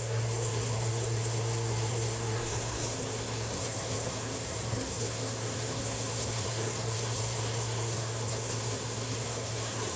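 Banana batter fritters deep-frying in hot oil: a steady sizzle with scattered small pops and crackles. A steady low hum runs underneath.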